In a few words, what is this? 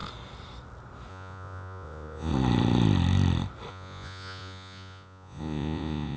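snoring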